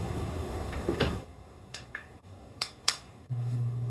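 A few faint, sharp clicks and taps of small objects being handled while hair is tied up into a ponytail, over quiet room tone; a low steady hum comes in near the end.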